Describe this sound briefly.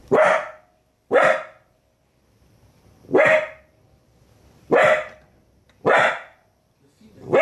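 Border Collie puppy, 15 weeks old, barking at animals on the television.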